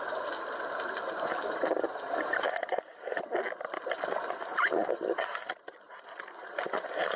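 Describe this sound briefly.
Underwater scuba-dive sound: a steady hiss.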